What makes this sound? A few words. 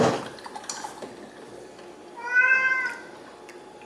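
cat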